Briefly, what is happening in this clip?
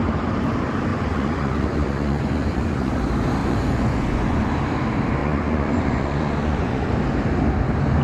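Road traffic on a nearby multi-lane road: a steady rumble of engines and tyres, with several cars passing close by, each swelling and fading.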